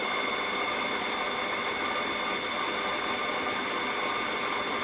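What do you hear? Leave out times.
Small DC motor water pump running steadily with a high whine, pushing water through a plastic tube into a fish tank, where the stream trickles in.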